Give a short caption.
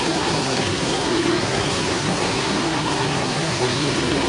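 Several demolition derby cars' engines running and revving together, a loud continuous din whose pitch wavers up and down.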